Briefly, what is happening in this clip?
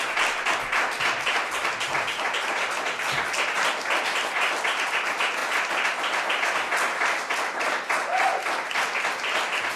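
Audience applauding: a dense, steady patter of hand claps.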